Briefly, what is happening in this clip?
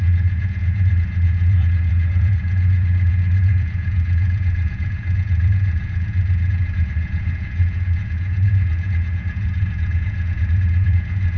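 Boat motor running at a steady low throttle with a low, even drone.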